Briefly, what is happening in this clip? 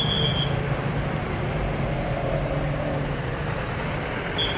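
Road traffic: diesel trucks loaded with sugar cane, motorcycles and cars running and passing steadily.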